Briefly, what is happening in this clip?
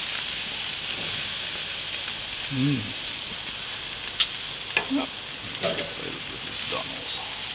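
Chunks of meat sizzling on a hot gas grill's grate in a steady hiss. Scattered clicks and clinks come from metal tongs turning the pieces.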